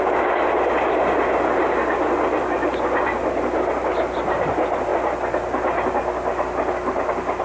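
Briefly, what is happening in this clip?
Electric train running on jointed track, wheels clicking over the rail joints with rattling and rumble, slowly easing.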